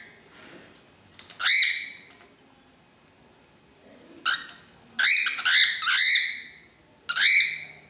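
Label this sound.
cockatiel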